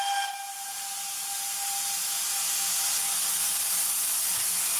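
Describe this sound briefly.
GWR Hall class steam locomotive No. 5960 hissing steam.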